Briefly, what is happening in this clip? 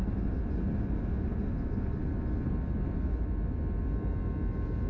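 Airbus A320 jet engines at takeoff thrust, heard from inside the cabin: a steady, loud low rumble with several high steady whine tones above it, carrying through the takeoff roll, rotation and initial climb.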